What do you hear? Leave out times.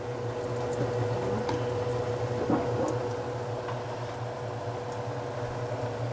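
Steady low hum with a faint simmer from a pot of chicken broth on the stove, broken by a few sharp light metallic clicks, the first as the metal tongs touch the pot.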